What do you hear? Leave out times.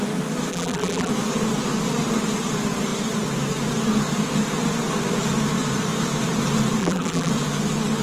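Many honey bees buzzing at a hive entrance: a steady hum, now and then a single bee's buzz rising and falling as it flies close past.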